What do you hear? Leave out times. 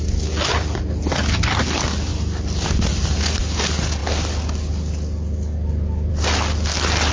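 Close rustling and crackling of grass and fur against the microphone as a hand strokes a cat lying in the grass.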